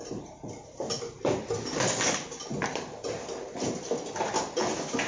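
A utensil stirring and beating batter in a glass bowl: light, irregular taps and clicks against the glass, quicker and more frequent from about one and a half seconds in.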